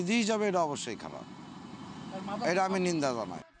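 A man speaking Bengali into a microphone. A motor vehicle runs past in the background, heard most plainly in a pause in his speech from about one to two and a half seconds in.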